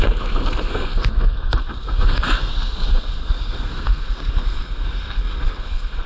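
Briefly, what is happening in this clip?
Wind buffeting the microphone over water lapping and splashing around a stand-up paddleboard.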